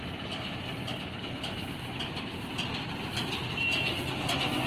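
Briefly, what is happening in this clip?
Combine harvester running steadily as it cuts and threshes paddy rice: a loud, even mechanical drone of engine and threshing gear.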